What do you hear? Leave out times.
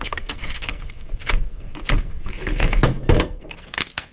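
A utility knife cutting and prying open a stiff plastic blister pack: a busy run of sharp clicks, crackles and scrapes as the plastic is slit and pulled away from the card.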